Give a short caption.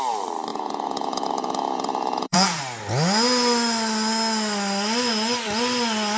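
Chainsaw running at high revs while cutting through the base of a large tree trunk. Its engine pitch wavers up and down as the chain loads in the cut.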